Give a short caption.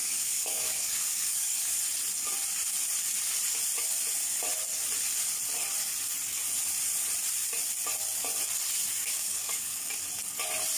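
Diced carrot and other chopped vegetables sizzling in oil in a wok, stirred and scraped around with a metal spatula.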